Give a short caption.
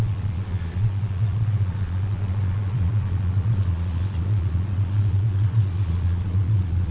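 A steady, loud low rumble at one constant pitch.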